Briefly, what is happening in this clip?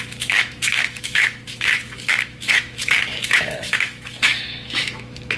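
Hand-twisted pepper grinder grinding peppercorns.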